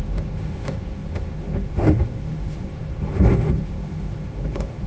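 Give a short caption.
Hand-embroidery handling sounds as needle and gold thread are worked through taut fabric: faint rubbing with a few short sharp taps.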